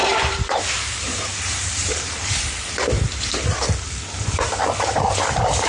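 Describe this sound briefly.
Metal ladle stirring and scraping chicken pieces and masala around a kadai in irregular strokes, with the curry sizzling in the pan.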